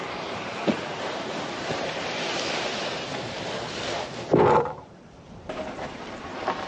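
Weathered timber boards being hauled over grass: rustling and light wooden knocks, then a loud wooden clunk about four and a half seconds in as a board drops. The sound cuts out briefly just after the clunk.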